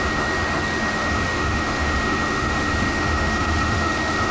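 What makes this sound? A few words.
CNC lathe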